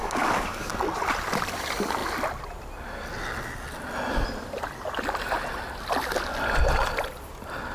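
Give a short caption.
Water splashing in a shallow stream as a hooked redeye bass is reeled in on a spinning reel, with scattered clicks from the reel and the line handling.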